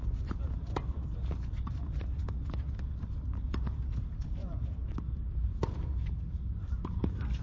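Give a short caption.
Tennis balls being struck by racquets and bouncing on a hard court during doubles rallies.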